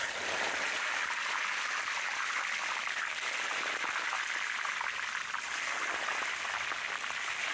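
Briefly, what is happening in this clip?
Eggshells sizzling in hot oil in a large wok.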